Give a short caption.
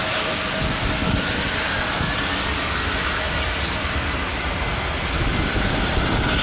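Jet aircraft engines of a Delta Boeing 767-400ER running as the airliner taxis, a steady rushing roar that slowly grows louder.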